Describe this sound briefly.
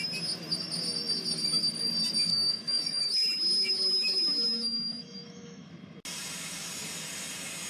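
Train wheels squealing against the rail, a high steady squeal over rumbling clatter.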